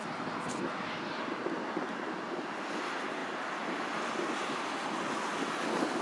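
Airbus A321's two CFM56-5B turbofan engines running at low thrust as the jet taxis: a steady jet-engine noise that grows slightly louder near the end.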